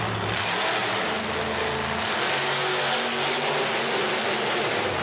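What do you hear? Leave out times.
Monster truck engines revving loud and hard, the pitch rising and falling as the throttle is worked.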